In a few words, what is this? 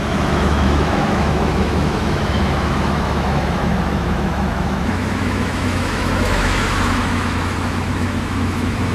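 street ambience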